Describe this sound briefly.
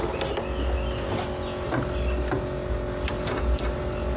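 Scattered metallic clicks, taps and knocks of hands and tools on A/C hose and pipe fittings as they are fitted and tightened at the condenser, a dozen or so, irregular and sharp, over a steady background hum.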